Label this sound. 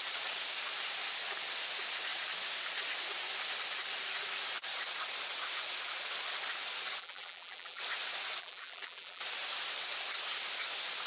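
creek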